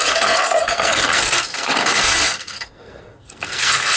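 Brass cartridge cases clinking and rattling against one another and a plastic tray as they are tipped out of a plastic strainer basket, with a brief pause about three seconds in.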